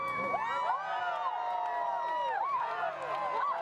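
A large crowd of spectators, many of them children, cheering and shouting, with many high voices overlapping.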